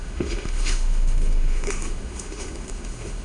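Close-miked chewing of a flaky Nutella-filled croissant: scattered crisp crackles of the pastry layers and wet mouth sounds. A loud dull low rumble swells and fades between about a half and two seconds in.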